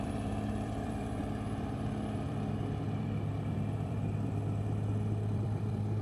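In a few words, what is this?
bulldozer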